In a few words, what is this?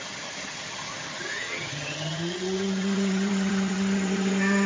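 milling spindle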